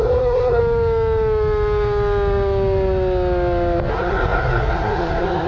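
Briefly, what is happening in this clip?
Yamaha R6's 600cc inline-four engine at racing revs, heard onboard at speed: a high-pitched whine over heavy wind rush. The pitch swoops down and up through the gears, with quick dips where it is blipped on downshifts and sudden steps where it shifts up.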